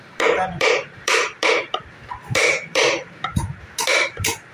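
A carving chisel struck again and again into a wooden bowl, about a dozen sharp wooden taps at an uneven pace, cutting a decorative border line by hand.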